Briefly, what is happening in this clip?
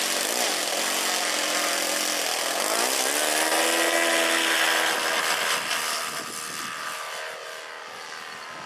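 Propeller-driven RC model airplane (a 'Tiger' sport plane) running at high throttle as it takes off and flies past. Its note swoops up and down with each pass.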